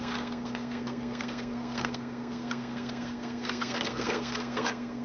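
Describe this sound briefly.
Stiff 65 lb card stock paper rose being handled and turned over: scattered rustles and crinkles of the paper petals, over a steady low hum.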